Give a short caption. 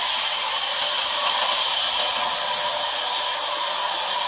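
Large sawmill band saw running its blade through a timber slab.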